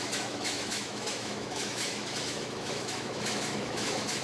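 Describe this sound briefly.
Continual rapid metallic clicking and rattling, like a hand chain hoist's chain running through its block as a heavy blower is raised, over a steady low mechanical hum.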